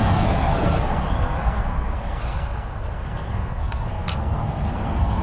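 FTX Ravine RC rock crawler driving over dirt, its small electric motor and gears whirring along with the tyres crunching on the ground, with a few light ticks. It dips a little in the middle and gets louder near the end as the truck climbs the bank.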